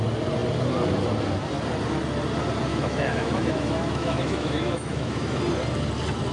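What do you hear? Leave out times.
A motor vehicle running steadily, with a murmur of people talking around it.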